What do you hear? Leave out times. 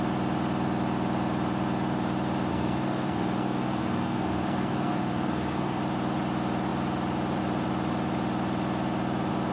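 Richpeace 12-head flat embroidery machine running, its heads stitching together in a loud, steady mechanical hum.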